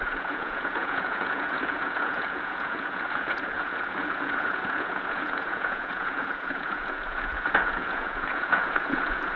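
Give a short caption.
A steady, even hiss.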